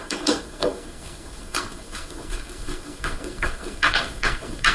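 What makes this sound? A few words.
screwdriver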